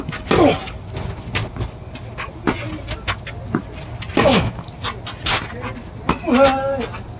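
Tennis rally: racket strikes and ball bounces on a hard court. The two loudest shots, about four seconds apart, each carry a short vocal sound that falls in pitch, like a player's grunt on the hit. A brief whining, voice-like call comes a little before the end.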